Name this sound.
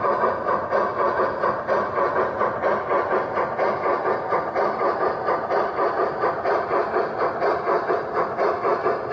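model locomotive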